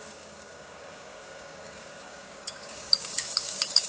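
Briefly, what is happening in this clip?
Rice frying in a nonstick wok, sizzling in waves as it is cooked, with a spatula stirring and scraping the pan.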